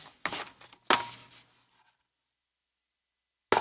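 Short knocks and scuffs of cardboard reel-to-reel tape boxes being picked up and handled: a soft one about half a second in, a louder one about a second in, and another just before the end.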